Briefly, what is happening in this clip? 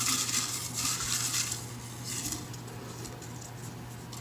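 Folded paper slips rustling and scraping as a hand rummages through a plastic jar.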